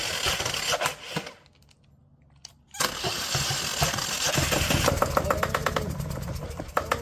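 Kohler air-cooled turbo diesel engine running with water still in it, spraying water out of the exhaust with a hissing splutter. The sound drops out for about a second, then the engine is running again with an even, rapid knock of firing strokes.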